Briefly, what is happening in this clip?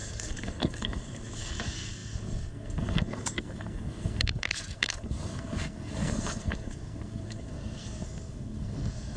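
Suzuki 350 V6 outboard idling with a steady low hum, under scraping and knocking from fish fillets being handled on a cutting board.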